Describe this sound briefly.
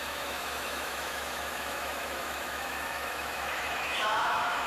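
Vacuum tube lifter running: a steady loud rush of air drawn through the suction tube by its vacuum blower, over a steady low motor hum.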